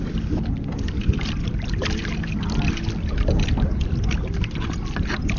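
Water sloshing against a kayak hull over a steady low rumble, with a scatter of small clicks and taps from fishing tackle being handled: the line and an orange float.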